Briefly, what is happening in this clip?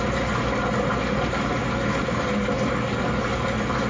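Aquarium air bubbler: a steady stream of air bubbles rising and bubbling at the water surface, with a low steady hum underneath.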